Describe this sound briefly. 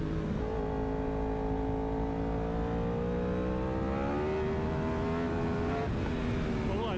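2018 Yamaha R1's crossplane inline-four engine under way, its pitch climbing and dropping several times as the throttle is opened and rolled off.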